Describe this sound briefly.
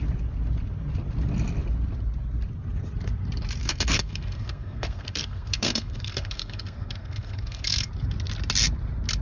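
A car driving along an unpaved dirt road: a steady low rumble of engine and tyres.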